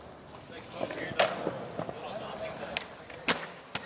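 Skateboard on concrete: two sharp cracks of the board, about one and a half seconds in and again near the end, with lighter clacks between.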